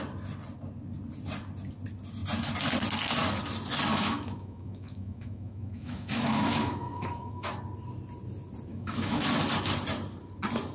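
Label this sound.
wire cage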